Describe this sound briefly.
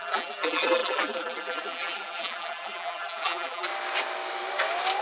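A few clicks and knocks.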